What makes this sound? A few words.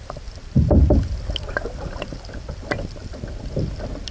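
water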